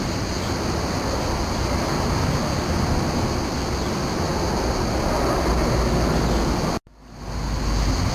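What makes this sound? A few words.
background noise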